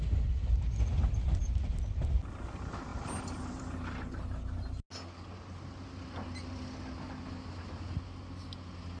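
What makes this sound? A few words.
vehicle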